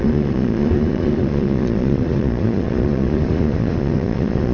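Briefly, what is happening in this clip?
Inside the cabin of an MD-80 on its takeoff roll.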